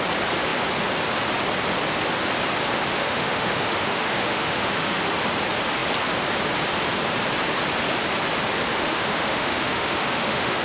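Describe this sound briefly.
Barron Falls in full flood: a huge volume of floodwater pouring over the falls, heard as a loud, steady, unbroken rush.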